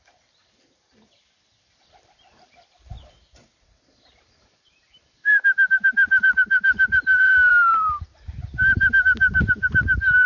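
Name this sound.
whistle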